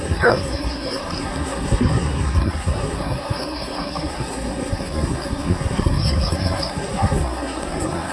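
Insects chirping in short groups of about four quick pulses, repeating every two to three seconds, over a low rumble on the microphone.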